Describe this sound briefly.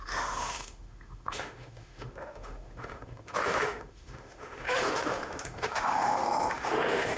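Plastic beads, pearls, sprinkles and glitter being shaken out of small plastic containers onto a tray of slime, in a series of short noisy bursts. Sharp clicks of the containers being handled come between the bursts.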